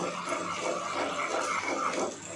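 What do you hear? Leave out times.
A spatula stirring a boiling, frothy liquid in a non-stick kadai, scraping along the pan.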